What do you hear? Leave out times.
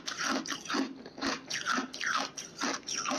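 Carbonated ice being bitten and chewed: loud, rapid, nearly continuous crunching and crackling of the brittle ice, with a few brief lulls between bites.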